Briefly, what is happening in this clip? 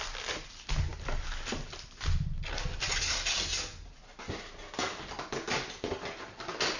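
A cardboard trading-card box is opened by hand and its card packs are pulled out and set down on a rubber mat. There are scattered taps, bumps and rustling.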